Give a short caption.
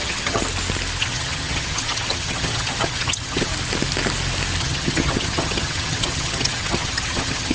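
Steady rain falling on fallen leaves, tree branches and the ground: a constant hiss with many separate drops ticking close by.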